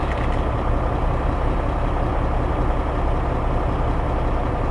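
Semi-truck diesel engine idling steadily, heard from inside the cab.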